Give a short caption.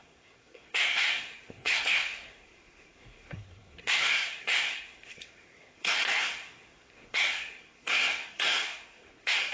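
Handgun shots fired in quick strings of two to five, each sharp crack trailing a short echo, as a shooter engages targets through a practical-shooting stage.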